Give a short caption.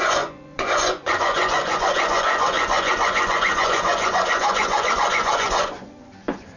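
Hand file rasping across a workpiece clamped in a vise: about eight separate strokes.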